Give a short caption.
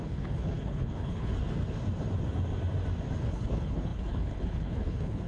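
Freight train of covered hopper cars rolling past: a steady deep rumble of steel wheels on rail with clicking over the rail joints.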